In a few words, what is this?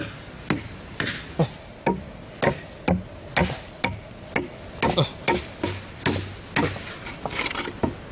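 hammer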